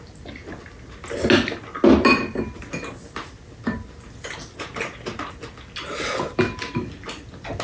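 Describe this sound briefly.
Two people eating at a table: spoons and chopsticks clicking against bowls and a pan, with chewing and slurping of soup.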